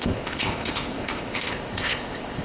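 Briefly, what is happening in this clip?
Irregular small clicks and taps of a 3D-printed plastic flintlock foam-dart blaster being handled and readied to fire, plastic parts knocking and clicking against each other.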